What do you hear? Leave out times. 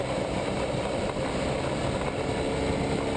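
2009 BMW R1200GS's flat-twin boxer engine running steadily at road speed under wind noise, with the rattle of the broken camera mount.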